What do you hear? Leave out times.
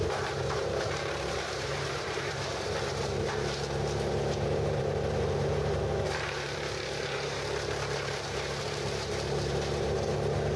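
Vermeer BC1000XL brush chipper running at working speed while branches are fed through, with a dense noise of wood being cut to chips. The engine note steps down and back up several times as the branches load the cutter.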